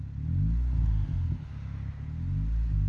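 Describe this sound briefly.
Honda Fit's 1.5-litre inline-four through a Spoon N1 cat-back exhaust and Spoon B-pipe, idling.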